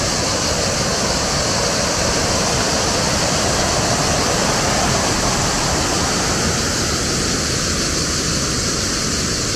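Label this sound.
flowing water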